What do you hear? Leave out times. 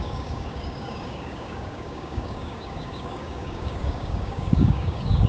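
Songbirds singing at the woodland edge: quick runs of short, high, down-slurred notes.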